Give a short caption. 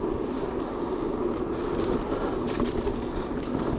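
Steady rumble of a Decathlon Stilus electric mountain bike's tyres rolling over a trail while riding, with scattered sharp clicks and knocks as it goes over bumps.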